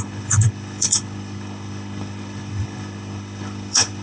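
Computer keyboard keys pressed one at a time: a handful of sharp, separate clicks in small pairs during the first second or so, then a long pause and a last keystroke near the end.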